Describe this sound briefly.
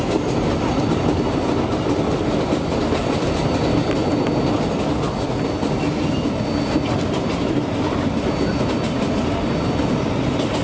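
New York subway R142A train heard from on board, running at speed, its wheels clattering steadily on the rails.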